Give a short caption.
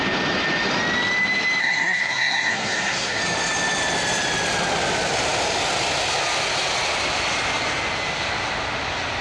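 A Boeing 747-400F freighter arriving, its four jet engines making a steady rushing noise with a high whine on top.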